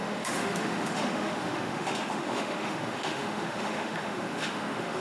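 About six sharp, irregular clinks of stainless steel kitchen bowls being handled and knocked, over a steady background hiss.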